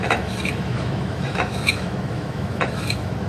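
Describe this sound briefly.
Kitchen knife clicking against a ceramic plate while a soft chocolate cake bar is cut into small pieces.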